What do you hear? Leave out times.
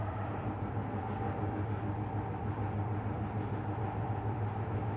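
Kawasaki Heavy Industries & Nippon Sharyo C751B metro train heard from inside the car while under way.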